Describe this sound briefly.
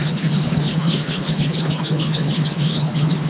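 A steady high-pitched insect drone with many short, high chirps scattered through it, over a low steady hum.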